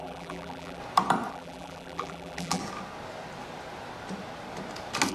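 A few sharp small clicks and metal taps of pliers and copper wire being handled as a wire is curled and hooked onto a light switch's brass terminal screw, the loudest about a second in.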